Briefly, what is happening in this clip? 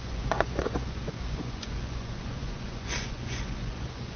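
Steady low rumble of wind buffeting the microphone.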